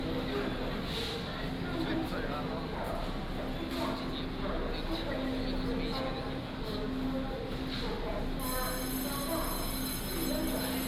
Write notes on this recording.
At the station platform, Station information broadcast, Station is very busy time